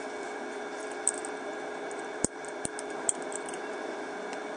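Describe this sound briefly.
Small, irregular clicks and ticks of hard 3D-printed plastic parts being handled and fitted together, and a utility knife cutting print supports from a plastic part, over a steady background hum.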